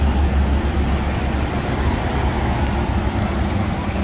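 Steady city street traffic noise: an even hum of passing vehicles with a strong low rumble underneath.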